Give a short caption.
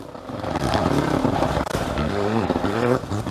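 Rally cars at full throttle on a tarmac stage, engines revving hard and climbing through the gears with a break at each shift, as one car after another approaches and passes.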